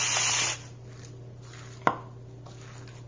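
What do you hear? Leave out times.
Salt grinder grinding salt over a bowl of raw chicken strips.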